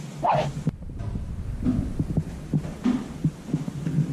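Footsteps climbing a staircase: a run of dull, irregular thuds, a few a second. A short rising whoosh comes about three-quarters of half a second in and is the loudest sound.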